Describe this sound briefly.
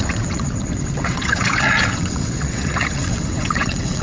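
Hands pulling rice seedlings out of a flooded seedbed: irregular squelches of wet mud and splashes of water as bunches are uprooted and sloshed.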